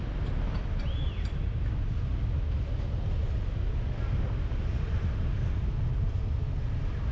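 Steady low rumble of a car driving on an unpaved road, with wind buffeting the microphone. A short high chirp sounds about a second in.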